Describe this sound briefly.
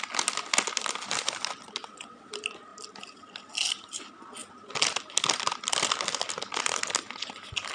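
Plastic snack packet crinkling as hands work inside it, mixed with crunchy snack being bitten and chewed close to the microphone, in irregular bursts.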